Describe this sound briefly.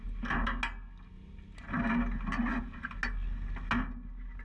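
Irregular rustling, knocks and clicks close to the microphone over a low steady hum.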